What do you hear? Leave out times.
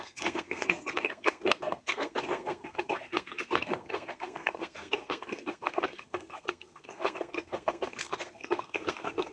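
Close-miked chewing of shrimp and fish roe: a dense, irregular run of small crunches, pops and wet mouth clicks.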